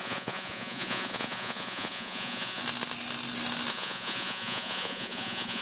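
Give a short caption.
MIG (gas metal arc) welding arc crackling and sizzling steadily as a fillet weld is run with a weave motion.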